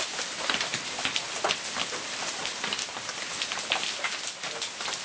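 Hailstorm with heavy rain: a steady hiss of rain, dotted with many short sharp ticks of small hailstones striking.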